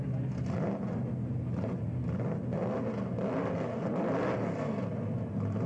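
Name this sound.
car engine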